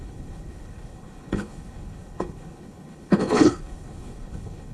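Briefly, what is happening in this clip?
A kitchen knife knocking and tapping on a wooden cutting board in a few separate knocks.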